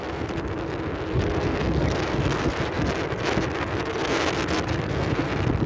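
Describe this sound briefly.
Strong wind buffeting the microphone, with the steel pipes of the Singing Ringing Tree wind sculpture faintly sounding low steady tones through the gusts.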